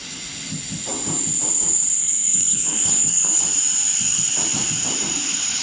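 South Western Railway electric multiple unit passing at speed: wheels rumbling and clattering over the rails, with a high steady whine that grows louder about a second in.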